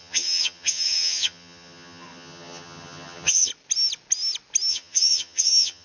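Squirrel caller sounding a series of high, squeaky chirps, each sliding down in pitch: three in the first second and a half, the last one drawn out, then after a pause a run of six at about two and a half a second, meant to lure a squirrel out of its den hole.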